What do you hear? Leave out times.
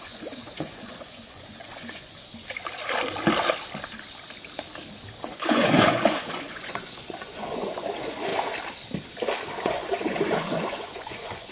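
Steady high-pitched insect chorus.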